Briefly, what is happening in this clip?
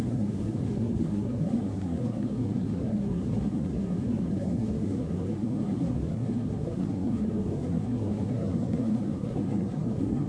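Airbus A320's jet engines at takeoff thrust heard from inside the cabin during the takeoff roll: a loud, steady, deep rumble.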